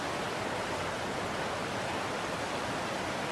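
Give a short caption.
Shallow rocky river running over stones and riffles: a steady, unbroken rush of water.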